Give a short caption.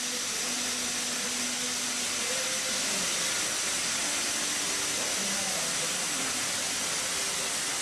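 Sheep-shearing machinery running steadily, a continuous motor whirr and hiss, with two very brief dropouts in the sound.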